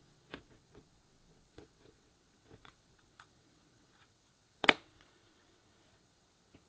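Small metal clicks and clinks as a tiny screwdriver works a tiny screw in the metal tube of a disassembled Crosman 761XL air gun, with one sharp, much louder click about four and a half seconds in.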